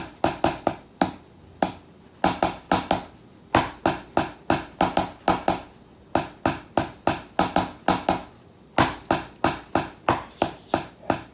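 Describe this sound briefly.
Wooden drumsticks playing a snare drum exercise on a rubber practice pad.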